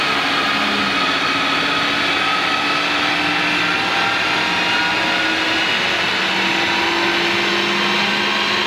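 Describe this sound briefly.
A 2022 Honda Civic Si's 1.5-litre turbocharged four-cylinder running under load on a chassis dyno, with engine and roller noise held steady while its pitch climbs slowly.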